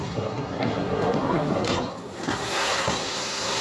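Fireworks going off: a steady hiss with a few sharp bangs in the second half, the loudest about two and a half seconds in.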